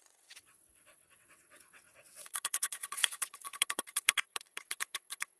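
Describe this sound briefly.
Small metal mattock chopping and scraping into dry, stony soil, with loosened dirt and pebbles rattling.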